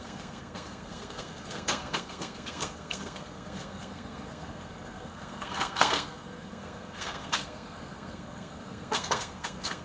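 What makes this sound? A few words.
circuit boards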